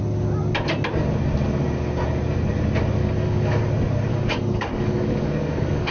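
Steady low drone of a tuna purse seiner's engine and hydraulic machinery running as the net is hauled aboard. Sharp knocks and clacks break in several times, starting about half a second in.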